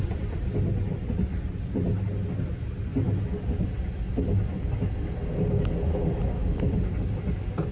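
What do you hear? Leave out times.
Sunrise Seto sleeper train, a 285 series electric train, running along the line, heard from inside the carriage: a steady low rumble with a few faint clicks and rattles.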